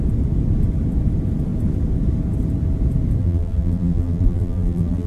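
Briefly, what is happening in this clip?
Cabin noise inside a Boeing 777-200ER airliner on approach to landing: a steady low rush of jet engines and airflow.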